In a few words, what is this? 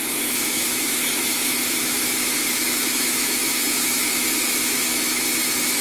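hot air station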